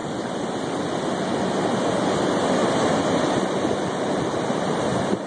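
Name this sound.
ocean surf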